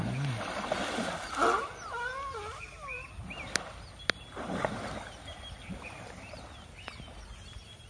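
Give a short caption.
Outdoor ambience with birds calling.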